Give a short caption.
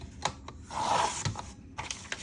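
Sheets of paper and cardstock being handled and shuffled.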